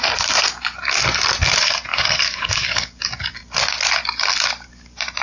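Clear plastic bag crinkling and rustling in the hands as it is opened. The crackles are irregular, with a short pause near the end.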